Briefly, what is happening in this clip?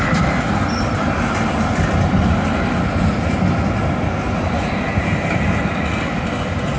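An articulated high-floor tram rolling past on its rails.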